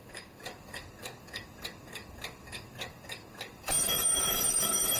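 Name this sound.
alarm clock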